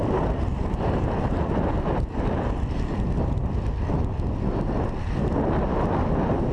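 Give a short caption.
Wind buffeting the microphone of a chest-mounted GoPro Hero 3 on a moving bicycle: a steady, heavy low rush.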